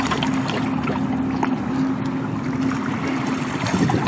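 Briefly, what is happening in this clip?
Waterside ambience: water splashing and wind, under the low, steady drone of a distant ship's engine.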